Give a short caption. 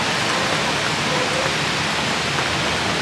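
Steady rain falling, an even hiss with no rises or breaks.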